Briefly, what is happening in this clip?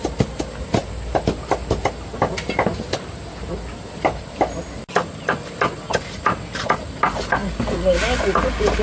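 Chopping with a blade on a wooden board.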